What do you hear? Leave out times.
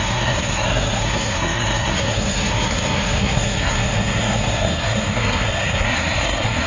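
Jetfoil high-speed ferry's gas turbines running as it leaves the harbour.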